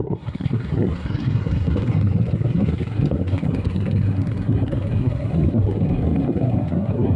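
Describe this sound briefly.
Motorcycle riding along, its engine running under steady wind and road noise.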